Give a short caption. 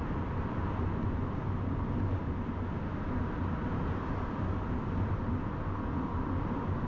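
Lorry driving on the motorway.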